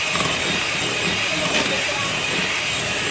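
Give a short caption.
Electric hand mixer running steadily, its wire beaters whipping cake batter with emulsifier in a plastic bowl until it turns thick.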